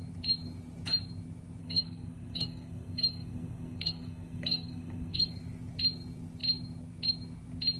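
Miele G7392SCVi dishwasher's touch control panel beeping at each press of the arrow button while scrolling through the settings menu: a series of short high beeps, roughly two a second. A faint steady low hum runs underneath.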